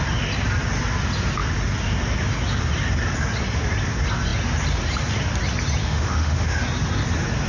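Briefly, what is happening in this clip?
Early-morning suburban outdoor ambience: a steady low background rumble with faint, regular insect chirping high up and a few scattered bird chirps.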